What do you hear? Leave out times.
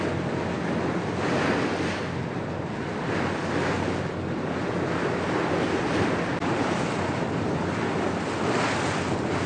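Sea water rushing and splashing past a moving boat, with wind buffeting the microphone in repeated gusts and a low, steady engine hum underneath.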